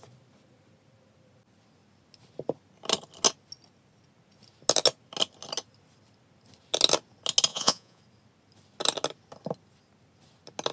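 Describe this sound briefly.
Irregular sharp clinks and taps of hard items being handled and set down: glazed ceramic pet bowls knocking as they are stacked, and metal cat-food tins clinking together.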